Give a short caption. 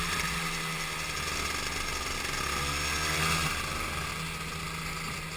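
Go-kart engine heard from the driver's seat, revving up along the straights and dropping in pitch into the corners, several times over.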